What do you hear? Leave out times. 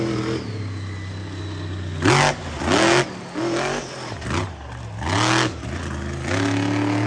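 Monster truck engine revving hard, its pitch swinging up and down, with several short, loud bursts of throttle.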